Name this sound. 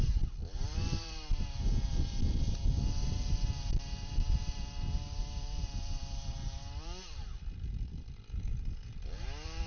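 chainsaw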